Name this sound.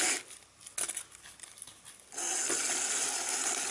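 compactor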